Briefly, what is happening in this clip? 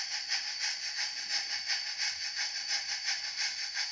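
Large-scale model steam locomotive's sound system giving a rapid, even, hissy chuffing as it runs, with occasional soft clicks.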